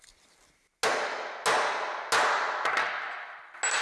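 Hammer striking a homemade dimple die punch, metal on metal, pressing a countersink dimple into a sheet metal panel over its die. Four ringing blows and one lighter tap, starting about a second in.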